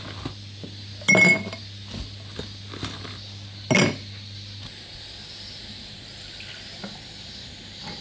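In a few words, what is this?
pouring liquid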